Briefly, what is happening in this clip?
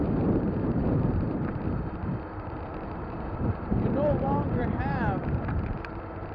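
Wind on the microphone and road traffic noise while riding along a multi-lane road.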